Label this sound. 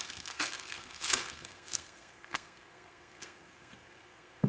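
card pack wrapper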